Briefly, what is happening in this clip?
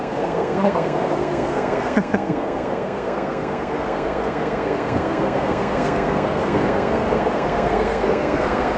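Large electric fan blowing steadily, a loud even rush of air with a faint hum, with indistinct voices in the hall.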